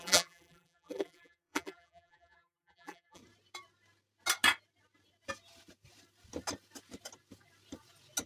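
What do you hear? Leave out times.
Metal spoon scraping and knocking against a metal kadai as grated carrot is stirred and tossed. The clicks and scrapes are irregular, with a few louder knocks.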